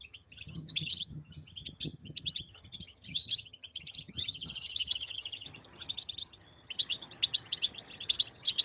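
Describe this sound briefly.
Several European goldfinches twittering and calling together in a dense, continuous stream of quick chirps and liquid trills.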